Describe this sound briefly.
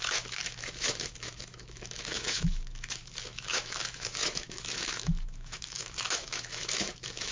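Foil baseball-card packs being torn open and crinkled by hand, a continuous run of crackling rustles.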